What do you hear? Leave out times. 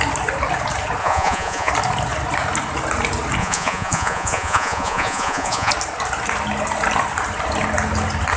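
Light rain: many small drops pattering steadily and irregularly on broad plant leaves and wet ground.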